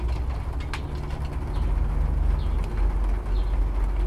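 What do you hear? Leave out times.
A dove cooing in the background over a steady low rumble.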